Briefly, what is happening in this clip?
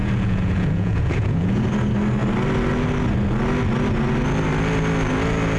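Superstock race car's engine at racing revs, heard loud from inside the cockpit.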